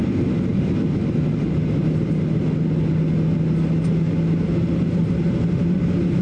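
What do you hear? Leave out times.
Steady drone of the CFM56 jet engines at low thrust, heard inside the cabin of a Boeing 737-800 taxiing toward the runway.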